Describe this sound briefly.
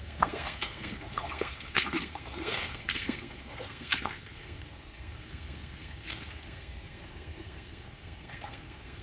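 Footsteps wading through shallow muddy water among leafy plants.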